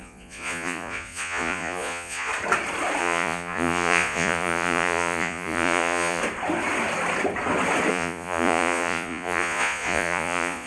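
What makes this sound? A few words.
wading footsteps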